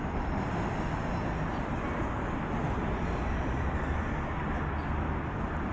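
Steady low rumble with a hiss, even throughout, with no distinct event standing out.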